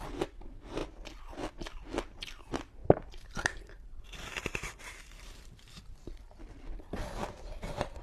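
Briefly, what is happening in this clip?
Frozen passion fruit ice, pulp and seeds, being bitten and chewed: a dense run of sharp crunches and crackles, with a few louder single cracks now and then.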